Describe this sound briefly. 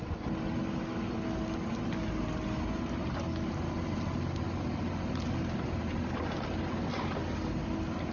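Mahindra SX60 backhoe loader's diesel engine running steadily as the backhoe digs gravel and loads a dump truck, the engine note growing louder at times under load. Occasional knocks and scrapes come from the bucket working the gravel.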